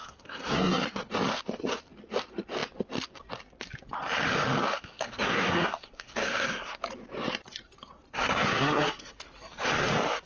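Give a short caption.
Close-miked biting and chewing of fluffy freezer frost.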